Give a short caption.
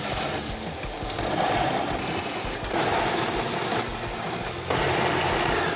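Horizontal metal-cutting band saw running, its blade cutting through a metal bar clamped in the vise: a steady mechanical whirring rasp.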